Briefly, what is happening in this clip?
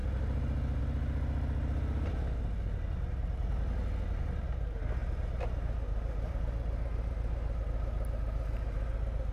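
2017 Harley-Davidson Road Glide Special's Milwaukee-Eight 107 V-twin running at low speed in stop-and-go traffic, a steady loud rumble.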